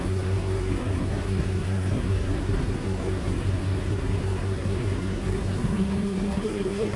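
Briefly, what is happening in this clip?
Diesel engine of a Nissan Diesel car lifter truck running steadily.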